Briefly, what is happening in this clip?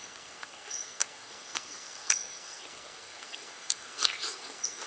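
Chewing and lip-smacking clicks of someone eating roast chicken, at irregular intervals.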